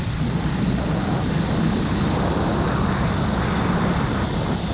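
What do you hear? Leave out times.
Motorcycle engine running at road speed, with wind rushing over the microphone.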